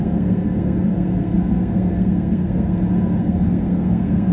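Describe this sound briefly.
A steady low drone inside a car's cabin as the car sits stopped with its engine idling.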